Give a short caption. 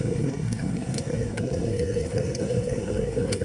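Split logs burning in a metal fire pit.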